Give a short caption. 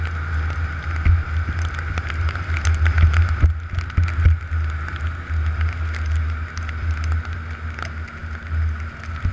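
Snowmobile engine running steadily at trail speed under heavy wind buffeting on the microphone, with a few sharp knocks.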